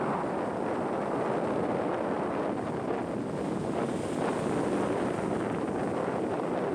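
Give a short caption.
Baltic Sea storm surf surging and washing ashore: a loud, continuous rush of breaking waves, mixed with wind on the microphone.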